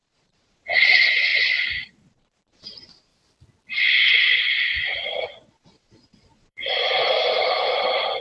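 A woman breathing audibly, three long breaths a couple of seconds apart, each lasting one to two seconds, while holding a yoga lunge with arms overhead.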